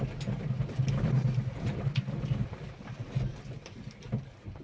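Wind buffeting the microphone on an open boat at sea: a loud low rumble, strongest in the first half, with scattered small clicks.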